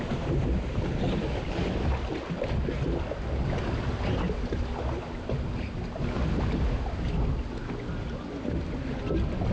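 Water running along a Reverchon log flume trough around the floating log boat, with wind rumbling on the microphone.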